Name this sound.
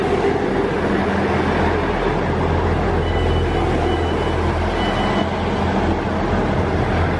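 train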